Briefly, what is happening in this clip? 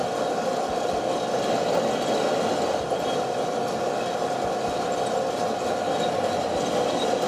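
Probat two-barrel sample roaster running: its drums turning with coffee beans tumbling inside, a steady whir with a constant mid-pitched tone. The roast is in its drying stage, with the beans just starting to change colour, before first crack.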